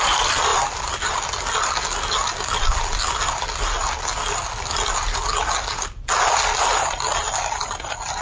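1Zpresso manual burr coffee grinders being hand-cranked, crunching through light roast coffee beans as a dense crackling grind. There is a brief break about two-thirds in, and the crunching thins out near the end, then stops abruptly.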